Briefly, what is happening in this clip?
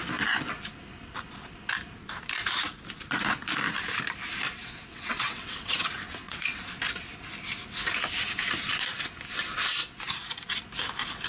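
Thick graph paper being folded and creased by hand: irregular crackles, rustles and sharp little clicks as the paper is bent and pressed flat.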